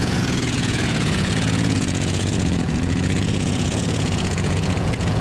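A truck engine running steadily, with an even low hum.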